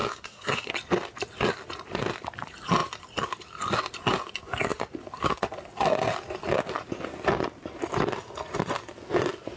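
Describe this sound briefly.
Hard ice cubes with frozen pomegranate inside being bitten and chewed, a continuous run of crunches and sharp cracks as the ice breaks between the teeth.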